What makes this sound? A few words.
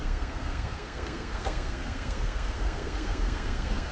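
pigeon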